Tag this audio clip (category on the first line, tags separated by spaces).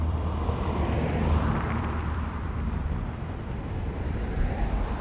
Sound effects > Vehicles
Field-recording Car